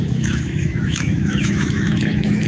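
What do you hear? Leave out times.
Dry leaf litter crunching and crackling in scattered sharp clicks, as underfoot on a forest walk.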